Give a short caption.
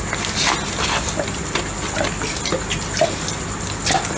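Dogs eating raw meat pieces: scattered soft clicks and smacks of chewing and licking.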